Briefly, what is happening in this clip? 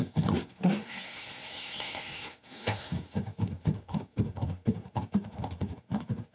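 Felt-tip marker tips, held between the fingers of both hands, tapping and scratching on a large sheet of paper. Rapid taps with a dull thud in each.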